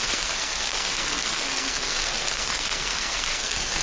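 Rain falling on forest foliage: a steady hiss with single drops ticking sharply now and then.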